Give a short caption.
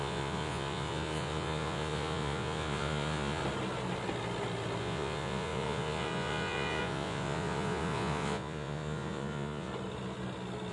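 Fiat 640 tractor's diesel engine running steadily under load, pulling a heavy sugarcane-laden trailer.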